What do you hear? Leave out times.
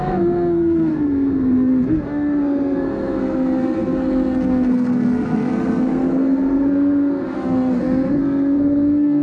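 2008 Suzuki GSX-R1000's inline-four engine at race pace, revving up and dropping in pitch with repeated gear changes, with sharp dips and recoveries into corners.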